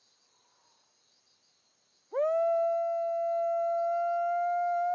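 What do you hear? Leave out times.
A man's long squatch call through cupped hands, voiced to draw a reply from a Yeti or Bigfoot.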